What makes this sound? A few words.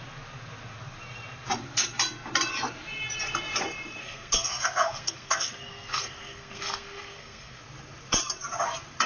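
spatula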